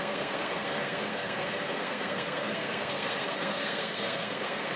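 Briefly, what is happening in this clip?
Clausing 6930 metal lathe running steadily, its VFD-driven motor turning the spindle and the headstock and feed gearing giving a continuous mechanical running noise.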